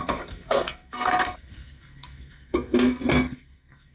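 Wooden spoon stirring frozen berries in a pot: a handful of short scrapes and knocks against the pan. The sound cuts off suddenly just before the end.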